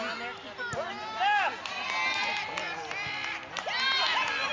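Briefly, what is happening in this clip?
Distant, high-pitched voices shouting and calling out, several overlapping.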